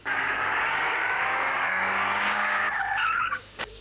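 A jeep's tyres skidding for about two and a half seconds, starting abruptly, as it brakes and pulls up; a short sharp click follows near the end.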